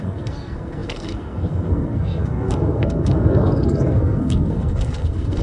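Outdoor garden ambience at a bird bath: a low wind rumble on the microphone that swells in the middle, with scattered sharp little clicks and a few faint high chirps of small birds.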